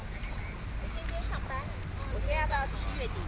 碧湖公園, Taipei City - Walking through the park
A lot of people walk along the lake, Frogs sound, Insects sound, Birdsong, Traffic Sound, Aircraft flying through
4 May, 11:25